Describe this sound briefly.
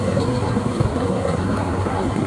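Diesel engines of heavy dump trucks working up a road incline, a continuous rumble with traffic noise.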